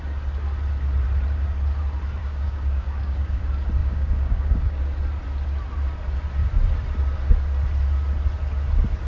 Veerweg, Bronkhorst, Netherlands - kunstgemaal observatiepost ganzenveld
Ganzenveld, aeroplane, boat, resonances inside observation post.
Zoom H1.
6 January 2021, 15:52